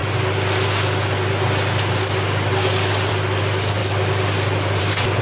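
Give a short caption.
A steady low mechanical hum, with soft sounds of hands mashing soaked flattened rice in a steel bowl.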